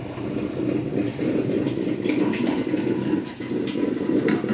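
Bolinhos de chuva frying in a saucepan of oil on low heat, the oil bubbling and sizzling steadily. A few light clicks come as a wire skimmer touches the pan.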